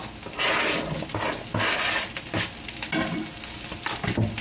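Fried rice sizzling in a frying pan as it is stir-fried with a spatula, which knocks and scrapes against the pan about six times.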